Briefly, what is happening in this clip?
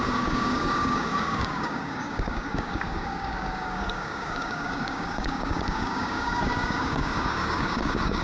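Rental go-kart's motor heard from onboard, its whine rising and falling in pitch as the kart speeds up on straights and slows for corners.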